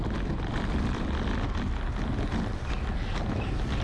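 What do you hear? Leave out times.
Steady wind rushing over the microphone of a camera mounted on a bicycle ridden at racing speed.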